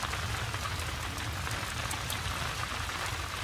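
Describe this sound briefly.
Steady rain falling, with a steady low rumble underneath and a few sharp ticks scattered through it.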